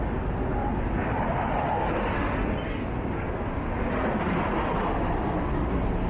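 City street traffic: cars passing on the road beside the sidewalk, the noise swelling twice as vehicles go by, over a steady urban rumble.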